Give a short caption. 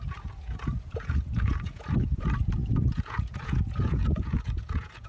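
A bare hand stirring and sloshing liquid in a clay pot, mixing in a white powder, with irregular splashes over a low rumble.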